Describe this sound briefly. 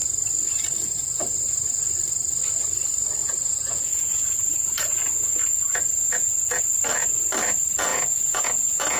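A steady, high-pitched drone of insects.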